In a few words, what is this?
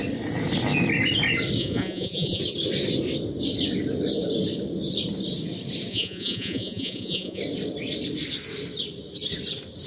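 parrot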